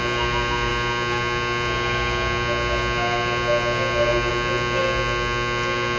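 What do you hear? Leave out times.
Steady electrical mains hum, a constant buzz made of many even tones.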